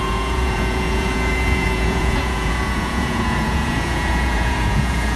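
Steady jet turbine whine at an airliner's parking stand: several high whining tones held over a continuous deep rumble.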